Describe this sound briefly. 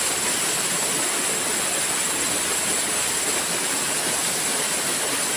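Steady rushing of flowing river water, an even noise with no breaks, with a steady high-pitched drone on top.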